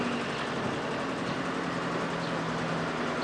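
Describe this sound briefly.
Vehicle engine and road noise from a car driving slowly, a steady hum under an even rush.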